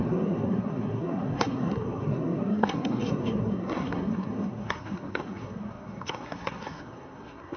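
Tennis rally on a hard court: several sharp knocks of racket strikes on the ball and the players' footwork, over a steady low background rumble that eases in the second half.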